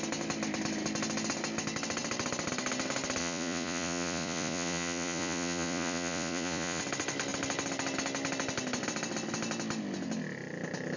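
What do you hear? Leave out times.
Yamaha RX-King's two-stroke single-cylinder engine running on a racing exhaust with a rough, rattling note, its revs wavering up and down as the carburettor is adjusted.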